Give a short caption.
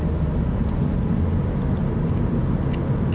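Steady road and engine noise of a car driving along, heard from inside the cabin.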